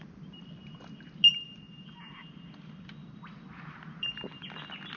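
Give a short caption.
Clinks of a utensil against a small metal camping pot.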